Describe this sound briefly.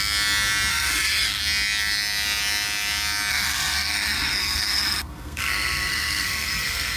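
Electric hair trimmer buzzing steadily.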